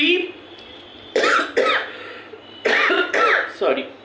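A woman's voice in short, separate bursts: about five brief vocal sounds with sliding pitch, in two clusters with pauses between them.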